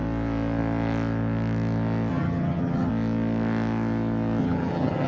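A cruise liner's deep ship's horn sounds one long, steady blast that cuts off sharply near the end, a departure signal as the liner leaves.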